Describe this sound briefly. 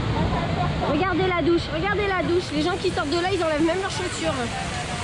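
Rushing white water of a river-rapids raft ride flowing down its channel, with people's voices over it.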